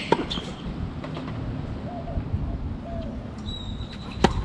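Tennis balls struck by rackets, a sharp pop at the start followed quickly by a second, then another near the end. Faint bird calls sound in between.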